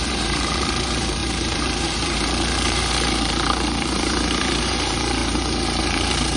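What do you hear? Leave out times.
Pressure-washer rotary surface cleaner spraying roof tiles: a steady hiss of high-pressure water jets over a constant machine drone as the cleaner is worked across the tiles, stripping moss.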